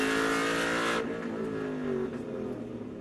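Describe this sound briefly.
Aston Martin Vantage GT4's V8 engine heard from inside the race car's cabin, pulling hard with its pitch rising in four loud stretches, dropping back quieter between them as the driver lifts off for corners.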